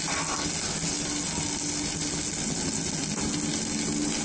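Melted butter sizzling steadily in a stainless-steel pan with cumin seeds just added, a steady hiss with an occasional faint tick; the cumin has not yet begun to crackle.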